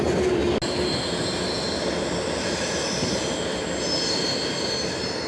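CSX freight train of covered hopper cars rolling past, its wheels rumbling on the rails. About half a second in, the sound breaks off for an instant, and the cars then roll on around a curve with high-pitched wheel squeal coming and going over the steady rolling noise.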